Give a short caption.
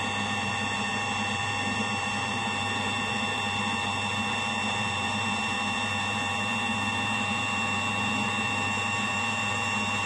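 An MD-50 dispensing machine's magnetic-coupling gear pump and motor run with a steady whine while pumping liquid soap into a bottle.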